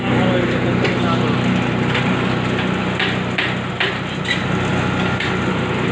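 Zinc and aluminium grinding machine running: a steady machine hum under a dense grinding noise, with a few sharp knocks about three to four and a half seconds in.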